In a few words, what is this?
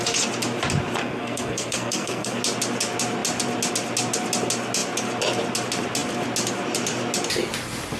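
kitten claws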